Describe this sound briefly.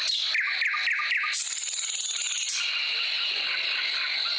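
Bird calls, chirps, whistles and squawks, over a steady high hiss like insects, as a nature sound track laid under the opening graphics.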